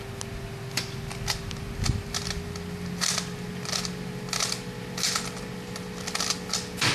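Plastic speedcube (Rubik's Cube) being turned fast: a run of sharp, irregular clicks and clacks that comes thicker in the second half, with the loudest snaps near the end.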